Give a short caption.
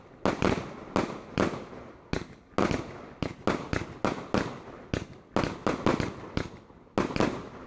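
Fireworks going off.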